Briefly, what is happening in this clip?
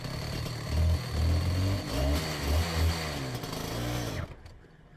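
A 250cc twin-cylinder two-stroke superkart engine, freshly rebuilt and being run in, runs at low revs.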